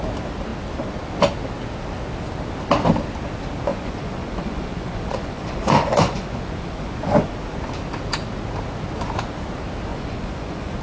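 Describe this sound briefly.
Irregular clicks, taps and knocks as the metal chassis, front panel and cable connectors of a Behringer Ultragain MIC2200 rack-mount tube preamp are handled during reassembly.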